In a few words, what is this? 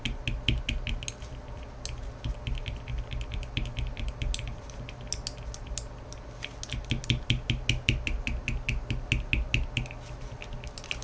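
paint stirring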